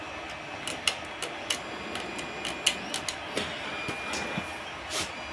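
Irregular small clicks and taps of a steel hex key and 3D-printed plastic parts being handled and fitted together, with a short scuff about four and a half seconds in.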